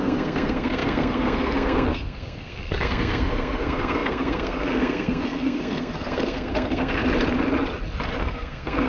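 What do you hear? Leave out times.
Hardtail mountain bike riding fast down a dirt trail: continuous tyre and riding noise with wind on the action-camera microphone. A steady low buzz runs under it and drops out briefly a few times.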